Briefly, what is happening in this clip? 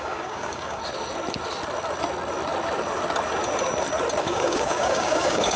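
Electric RC crawler's dual brushed motors and gear drivetrain whining as the truck drives over ice and through shallow water.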